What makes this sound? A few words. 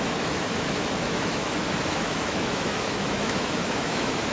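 ocean waves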